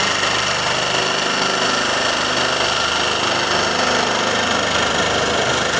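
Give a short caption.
Electric double-cut metal shears running steadily as the up-and-down blade cuts along a standing seam metal roofing panel.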